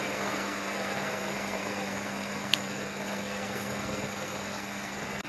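Steady machine-like hum with a low steady tone over even hiss, such as a fan or air conditioner running. A faint tick about two and a half seconds in, and the hum shifts slightly about five seconds in.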